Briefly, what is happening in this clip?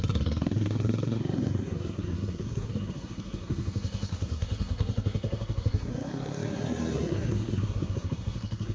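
Honda XR400R single-cylinder four-stroke dirt bike engine running close by as the bike pulls away.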